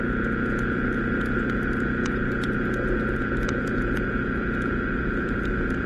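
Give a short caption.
Motorcycle at motorway speed in the rain, heard from a camera on the bike: steady wind and engine noise with tyre spray and a constant high whine, and scattered small ticks of raindrops striking the camera.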